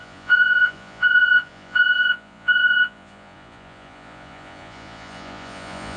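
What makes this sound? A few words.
backup alarm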